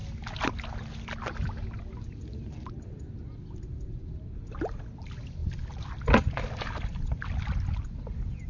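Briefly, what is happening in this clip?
Splashing and rustling as a person wades through a flooded rice field, with scattered sharp splashes and knocks over a steady low rumble.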